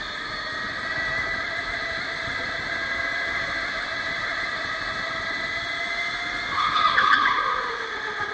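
Electric go-kart motor whining under way, its pitch rising and falling gently with speed. About six and a half seconds in, a brief, louder screech of tyre squeal cuts in.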